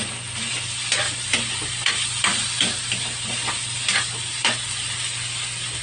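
Metal spatula scraping and clinking against a metal wok as diced meat, garlic and onion are stirred, with a light sizzle of frying under it. The clinks come irregularly, about eight sharp ones, and stop about a second and a half before the end; a steady low hum runs under it all.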